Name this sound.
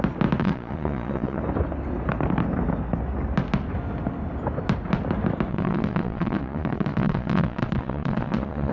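fireworks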